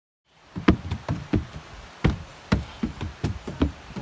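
Silence, then about half a second in, footsteps climbing wooden stairs begin: irregular knocks of shoes on the wooden treads, several a second.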